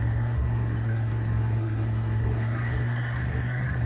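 Suzuki KingQuad ATV engine running at a steady speed, one loud, unchanging drone.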